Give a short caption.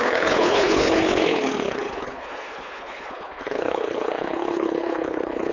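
Honda 400EX sport quad's single-cylinder four-stroke engine being ridden, revving up and down with the throttle.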